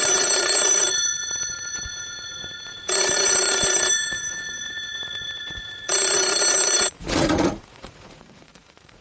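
Old telephone bell ringing three times, each ring about a second long and three seconds apart, then a short clunk.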